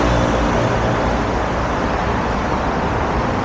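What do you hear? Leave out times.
Steady road traffic on a wide multi-lane road: cars passing with a continuous hiss of tyres and engines.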